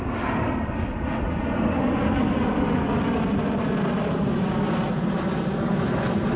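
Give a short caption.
B-2 Spirit stealth bomber's four turbofan engines passing overhead on landing approach with its gear down.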